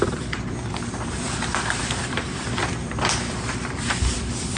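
Newspaper sheets rustling quietly as they are unfolded and spread across a table, with a few brief crinkles of paper.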